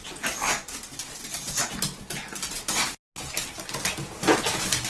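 Chihuahua making short whimpers and yips in rough play with a ferret, over rustling of bedding; the sound drops out for a moment about three seconds in.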